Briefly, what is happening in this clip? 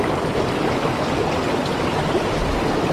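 Rocky river rapids, water rushing steadily over boulders into a pool, a continuous even rush with no change.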